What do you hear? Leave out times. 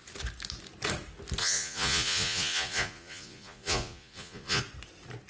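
Hands squeezing, kneading and stretching a large mass of clear slime mixed with clay and makeup. The sticky slime gives irregular clicks and pops, with short pauses between handfuls.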